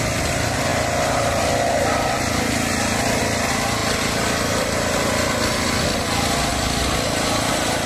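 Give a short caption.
Small air-cooled engine of a plate-type concrete surface vibrator running steadily as the plate is worked across freshly poured wet concrete.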